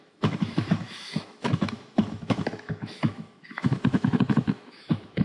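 Typing on a computer keyboard: rapid keystrokes in several quick runs, with short pauses between them.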